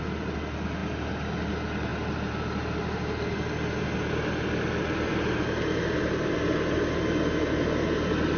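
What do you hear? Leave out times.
LS compact loader tractor's diesel engine running steadily while the tractor backs away and pulls forward to line its loader up with an attachment.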